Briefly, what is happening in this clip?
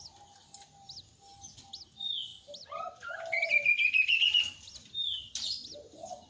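Birds calling.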